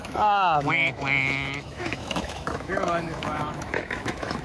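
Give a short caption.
Skateboards rolling on concrete, with the sharp clacks of boards being popped and landed during flat-ground tricks.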